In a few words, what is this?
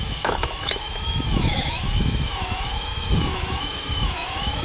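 drill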